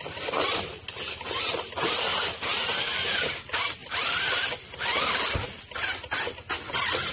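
Radio-controlled 4x4 car's small electric motor and geared drivetrain whining as it climbs a plywood ramp. The whine comes in stretches of about a second with short breaks between them, with a few sharp knocks from the wheels on the board.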